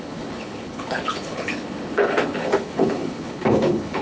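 Flax milk pouring from a carton into a jar, then a few light knocks and a thump near the end as the carton is set down on the table.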